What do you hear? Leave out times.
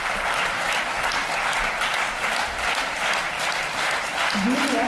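Audience applauding, a dense steady clapping that eases off slowly.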